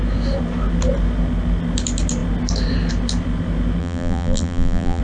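Computer mouse clicks, with several close together between about one and a half and three seconds in and single ones before and after, over a faint steady low hum.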